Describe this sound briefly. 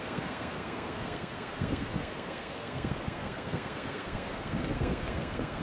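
Ocean surf heard from shore with wind on the microphone.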